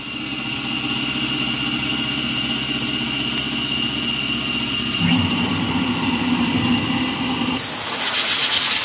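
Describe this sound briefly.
Milling-machine spindle running with a steady whine.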